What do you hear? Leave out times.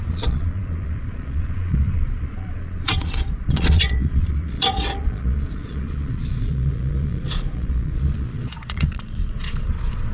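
A metal spoon scraping and clinking against a nonstick cooking pot and a small bowl as cooked rice is scooped out, in irregular clusters of sharp clinks. A low steady rumble lies beneath.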